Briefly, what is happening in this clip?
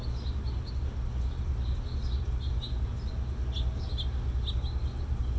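Small birds chirping in the background: many short, high chirps, some in quick runs, over a steady low rumble.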